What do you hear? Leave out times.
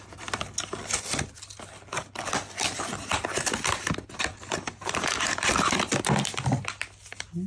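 Blind-box packaging being opened by hand.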